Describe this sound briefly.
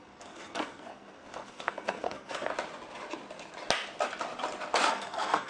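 A cardboard toy box being opened with a utility knife and its cardboard and plastic packaging handled.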